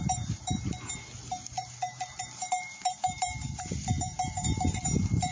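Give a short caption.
Bells worn by a flock of sheep clinking in an uneven, continual patter.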